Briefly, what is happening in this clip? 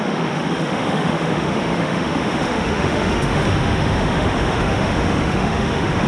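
River rapids rushing over rocks in a steady roar of white water, growing steadily louder as the kayak closes on the drop of a waterfall.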